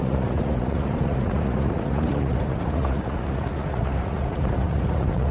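Wind rushing over a roof-mounted microphone and tyres rolling on a gravel dirt road as a car drives along, with small scattered clicks of stones. A low steady engine hum sits under it and fades about two seconds in.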